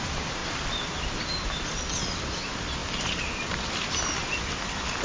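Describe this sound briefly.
Steady wind-and-rustle noise on a body-worn action camera's microphone during a trail run.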